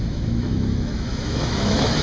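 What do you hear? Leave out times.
Jeep Wrangler's engine running steadily at low revs as it crawls over rock ledges.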